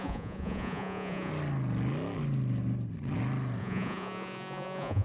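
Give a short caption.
Formula Offroad buggy's engine revving hard under load on a steep hill climb, loud, its pitch rising and falling again and again as the throttle is worked.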